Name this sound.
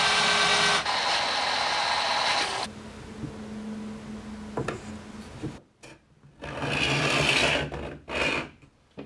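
cordless drill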